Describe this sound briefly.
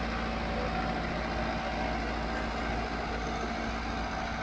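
Kubota MU5501 tractor's four-cylinder diesel engine running steadily under load while pulling a double harrow.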